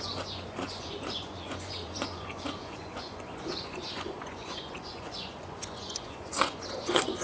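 Close-miked chewing and crunching of crisp raw vegetables, a steady run of short crunches with a few louder ones near the end.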